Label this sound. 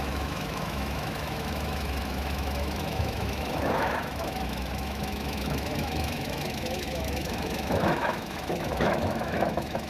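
excavator engine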